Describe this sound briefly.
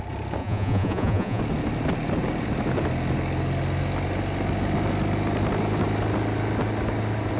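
Motorcycle-with-sidecar engine running at road speed.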